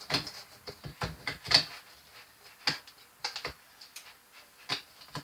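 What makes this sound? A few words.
chisel on plaster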